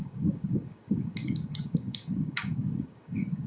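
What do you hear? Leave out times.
Plastic action figures being handled right at the microphone: irregular muffled bumps and rubbing, with many short sharp plastic clicks and taps.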